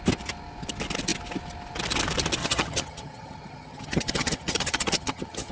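A webbing tie-down strap being handled and pulled through its buckle: scattered clicks and short bursts of rattling and rustling. A faint steady hum stops about two seconds in.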